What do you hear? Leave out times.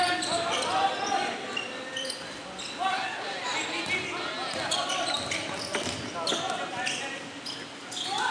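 Basketball bouncing on a hardwood gym floor during play, with players' indistinct calls in an echoing hall.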